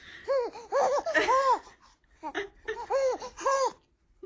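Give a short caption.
A baby laughing in about four bouts of short, high-pitched arching squeals, with brief pauses between them.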